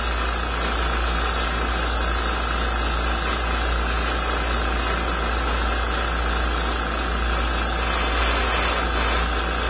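Airbrush spraying paint, a steady, unbroken hiss of air.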